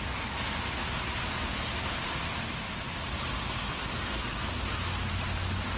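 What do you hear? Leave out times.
Heavy rain falling steadily, a constant hiss, over a low, uneven rumble.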